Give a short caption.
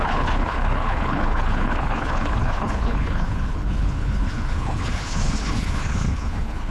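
Heavy vintage truck engine running close by, a steady loud low rumble with a whine over it for much of the time.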